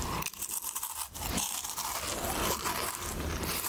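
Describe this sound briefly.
Close-miked crunching and chewing of Harvest Snaps green pea and black bean snack crisps. There are crisp bites and dense crackly chewing throughout, with a couple of brief pauses.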